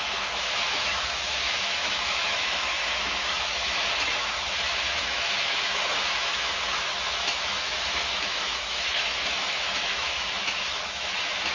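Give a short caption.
Okra, onion and tomato masala sizzling in a metal kadai over a high gas flame as it is stirred with a spatula.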